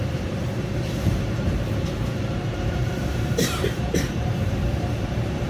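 Rumble inside a TTC Line 2 subway car as it pulls out of a station and gathers speed, with two sharp clacks a little past halfway.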